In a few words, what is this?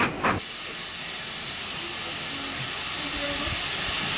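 steam locomotive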